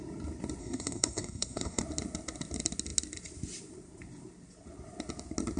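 Broad-edged metal dip-pen nib scratching on paper as letter strokes are drawn: a run of faint ticks and scrapes, a short pause, then more strokes near the end.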